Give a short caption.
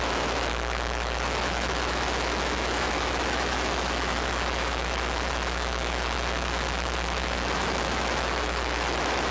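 Paramotor engine and propeller running at steady power, a constant low drone with wind rushing over the microphone.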